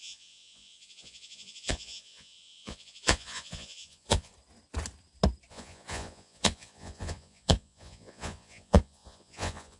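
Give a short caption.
Hand digging into a bank of hard, crumbly earth: a short-handled pick chops into the soil and loose dirt and stones are scraped and scooped out.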